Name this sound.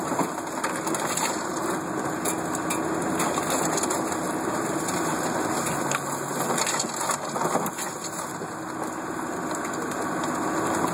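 off-road vehicle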